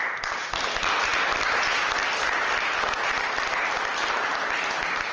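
Audience applauding: dense clapping that starts abruptly and holds steady.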